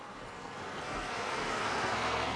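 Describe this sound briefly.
Two road vehicles passing close by one after the other, each a swell of tyre and engine noise that rises and fades.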